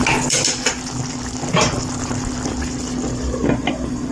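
Kitchen clatter at a stovetop pan of simmering potatoes in tomato sauce: a few light knocks of utensils, then a glass pan lid clinking down onto the pan near the end, over a steady low hum.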